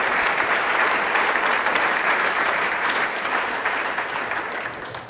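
Audience applauding steadily, with dense clapping that tails off near the end.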